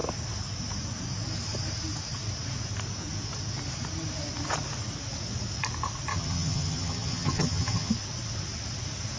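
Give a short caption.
Steady high-pitched drone of insects.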